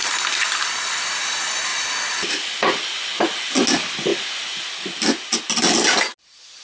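Wet midi tomatoes lifted from a stainless mesh colander and set down on a wooden cutting board: a series of short, separate knocks and taps over a steady hiss. The hiss cuts off suddenly near the end.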